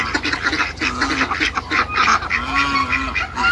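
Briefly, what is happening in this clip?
A large mixed flock of domestic waterfowl calling nonstop, with many overlapping quacks and honks.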